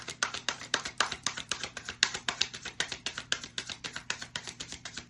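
Tarot deck being shuffled by hand: a rapid, even run of card slaps and flicks, about eight to ten a second.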